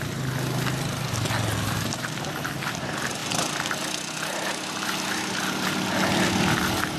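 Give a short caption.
Motor vehicle engines running steadily.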